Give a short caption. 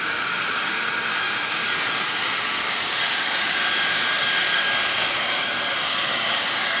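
Handheld household hair dryer running steadily.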